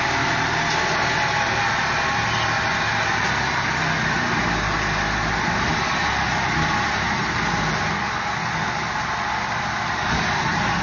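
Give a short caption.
Diesel engine of a tracked rice combine harvester running steadily as the machine crawls slowly forward on its tracks.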